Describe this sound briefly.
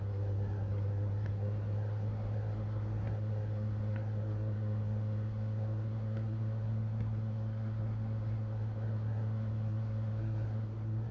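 Cessna 172 Hawk XP's engine and propeller droning steadily, heard inside the cabin on final approach.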